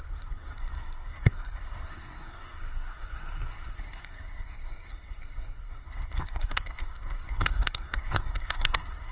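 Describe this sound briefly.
Scott Scale 29er hardtail mountain bike riding downhill.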